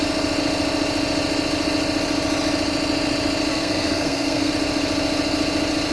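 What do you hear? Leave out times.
A motor-driven machine running at a constant speed, giving a steady, unchanging hum.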